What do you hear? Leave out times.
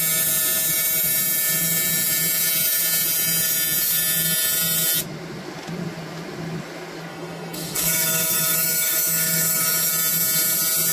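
TIG welding arc from an Everlast Typhoon 230 buzzing steadily as a seam is welded.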